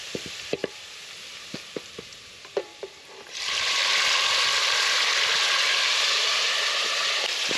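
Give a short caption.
Chopped onions and tomatoes sizzling and frying in hot cooking oil in a metal pot, stirred with a wooden spoon that knocks against the pot now and then.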